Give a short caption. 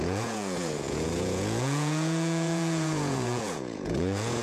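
Gas chainsaw revving up and falling back again and again as it cuts through fallen branches.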